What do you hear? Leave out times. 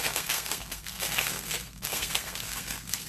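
Clear plastic bags of diamond painting drills crinkling as they are handled, one of them split open. The crinkling is continuous and irregular.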